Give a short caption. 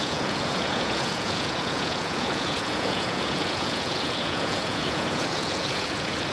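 Squid sizzling and bubbling in a steel frying pan over a campfire, a steady hiss.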